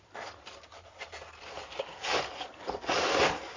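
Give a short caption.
Elastic shock cord being pulled through nylon webbing loops on a backpack, with the cord and fabric rubbing and rustling in irregular bursts and a few light clicks.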